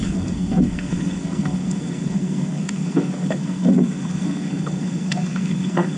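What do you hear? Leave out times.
Water sounds around a small fishing boat, with scattered knocks and clicks of handling.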